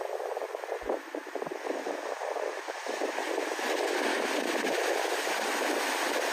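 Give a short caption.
Shorebreak surf.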